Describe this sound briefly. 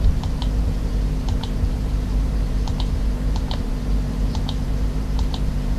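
Computer mouse clicked repeatedly to select vertices one at a time.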